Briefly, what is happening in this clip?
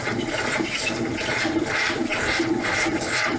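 Zelmer ZCM7255 espresso machine's steam wand frothing milk in a glass cup: an uneven, rasping hiss in quick irregular pulses over a steady machine hum.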